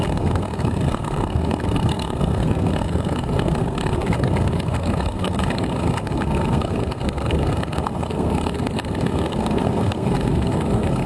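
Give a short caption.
Motor scooter engine droning steadily at road speed, heard from a scooter-mounted camera under heavy wind rumble, with the engine note drifting slowly up and down.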